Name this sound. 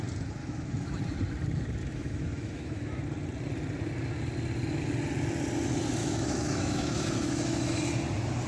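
turboprop aircraft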